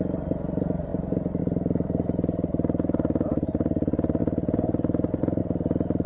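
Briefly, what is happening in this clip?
Yamaha YZ250F dirt bike's single-cylinder four-stroke engine running steadily under way.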